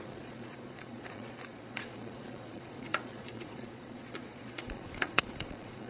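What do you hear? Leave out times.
Pet pigeon pecking at a plastic bag and walking on a wooden tabletop: irregular sharp taps and clicks.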